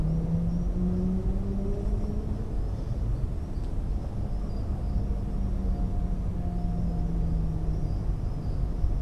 the swifts at my window. they are just leaving. + my clock. (Marantz PMD 661 Int Mic)
Bordeaux, France, 16 July 2014